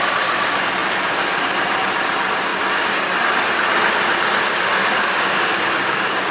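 Machinery running steadily, an even noise with no breaks or changes.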